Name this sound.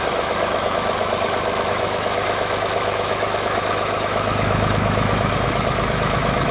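tractor engine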